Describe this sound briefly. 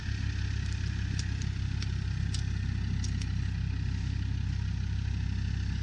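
Land Rover Discovery's TD5 five-cylinder turbodiesel running at low revs as the truck crawls slowly over rough ground.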